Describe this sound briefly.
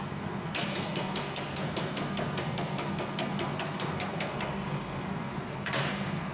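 Handheld fiber laser welder pulsing on a stainless steel seam.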